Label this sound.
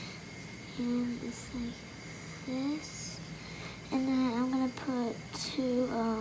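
humming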